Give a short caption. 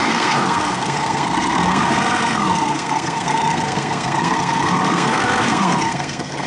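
BMW E30 325e's 2.7-litre M20B27 'eta' inline-six idling roughly.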